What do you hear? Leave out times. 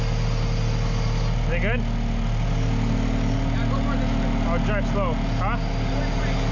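Skid steer loader's engine running steadily under load while the machine drives, carrying a tank on its front.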